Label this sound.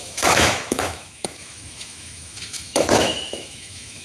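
cricket bat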